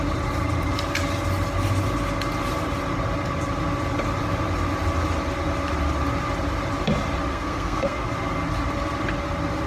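A steady mechanical hum with a low rumble beneath it, and two faint clicks from hands handling paper and glue sticks about two-thirds of the way through.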